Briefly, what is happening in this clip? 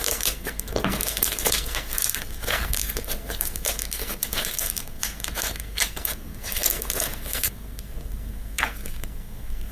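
Freshly made black magnetic putty slime, airy and still a little sticky, being kneaded and squeezed by hand, giving many small irregular crackles and sticky pops as it pulls apart.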